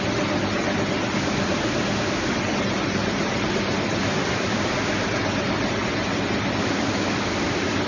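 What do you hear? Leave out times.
Running frozen french fries processing line: a steady, loud, even hiss of machinery with a low hum underneath, from the vibrating screen, conveyors and quick-freezer at work.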